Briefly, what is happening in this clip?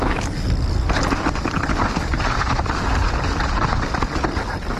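Mountain bike ridden fast along a trail.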